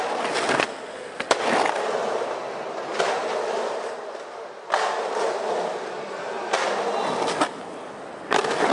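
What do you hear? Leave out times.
Skateboard wheels rolling over rough concrete in a skate bowl, the rolling noise swelling and dropping in several runs.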